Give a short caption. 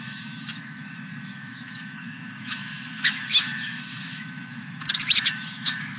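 Wild birds chirping and calling on and off over a steady low background hum.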